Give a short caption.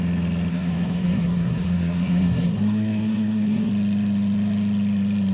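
Lamborghini Aventador LP750-4 SV's naturally aspirated V12 idling steadily through its exhaust.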